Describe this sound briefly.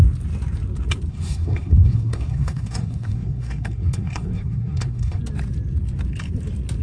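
Cooking over a pellet-burning camp stove: scattered sharp crackles and pops from the fire and the frying lamb chops over a steady low rumble.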